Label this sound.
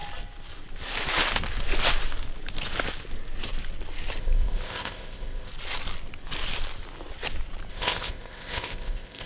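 footsteps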